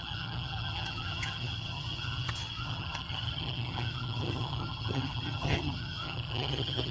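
A background chorus of short, rapidly repeated animal calls over a steady low hum, with a couple of faint clicks.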